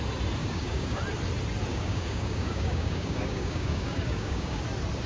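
Steady low rumble of city traffic, with faint voices of people nearby.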